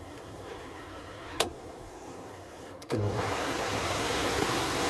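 Jet engine starting up. A low hum builds, a sharp click comes about one and a half seconds in, and about three seconds in a loud, steady rush of engine noise suddenly cuts in.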